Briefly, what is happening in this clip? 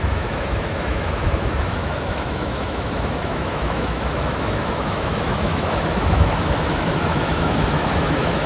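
Fast-flowing mountain stream water rushing and cascading: a steady, even rush of water with no breaks.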